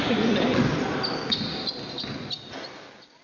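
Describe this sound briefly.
Indoor basketball practice.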